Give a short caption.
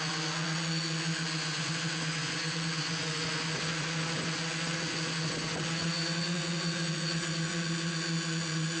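iDEAFLY IFLY-4S drone's motors and propellers running in flight: a loud, steady buzzing hum whose pitch wavers slightly up and down.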